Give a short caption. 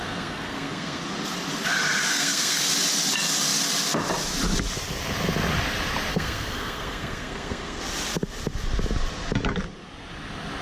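Pancake batter going into a hot frying pan on a gas hob.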